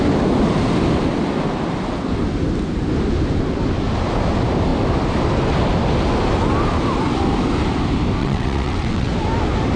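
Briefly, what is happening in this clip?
Ocean surf breaking and washing up a sandy beach in a steady, continuous rush, with wind buffeting the microphone.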